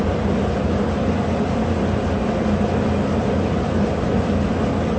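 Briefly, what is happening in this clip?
A GM 5.3-litre V8 in a 2015 GMC Sierra idling steadily at about 610 rpm.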